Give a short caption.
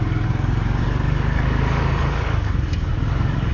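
Motorcycle engine running as the bike rides along.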